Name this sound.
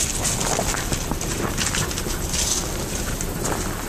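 dog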